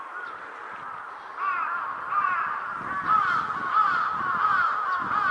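Jungle crow (large-billed crow) cawing: a quick run of short caws, faint at first and much louder from about one and a half seconds in.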